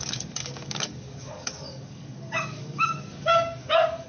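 A dog barking repeatedly in short, evenly spaced barks, about five in the second half. Before the barks, crinkling plastic packaging is handled for about the first second and a half.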